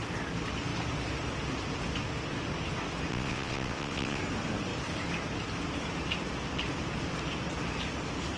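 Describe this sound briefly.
Steady hiss of light rain falling on the pond and the concrete bank, with faint scattered drop ticks.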